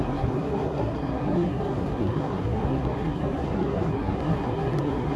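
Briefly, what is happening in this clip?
Inside the cab of a Subaru Sambar kei vehicle cruising on an expressway: steady engine and road noise, a low, even hum that does not change.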